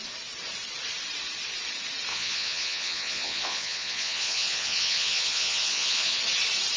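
Marinated chicken pieces sizzling in hot oil with onions in a wok: a steady hiss that grows louder about halfway through.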